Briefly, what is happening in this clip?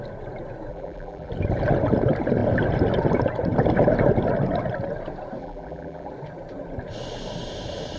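Scuba regulator exhalation underwater.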